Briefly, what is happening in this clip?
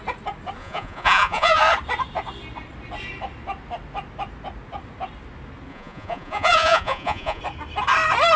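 Chickens clucking.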